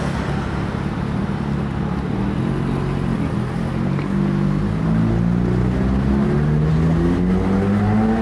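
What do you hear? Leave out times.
Street traffic.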